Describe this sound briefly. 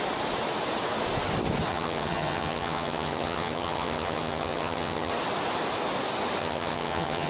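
Shallow mountain river rushing over rocks and riffles, a steady even rush.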